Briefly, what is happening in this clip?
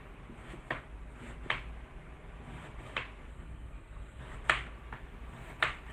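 A kitchen knife slicing an onion and knocking on the cutting board as each slice goes through.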